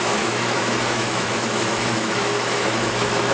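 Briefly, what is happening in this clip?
Osterizer countertop blender running steadily at speed, puréeing bananas with a little water and lemon juice into a smooth sauce.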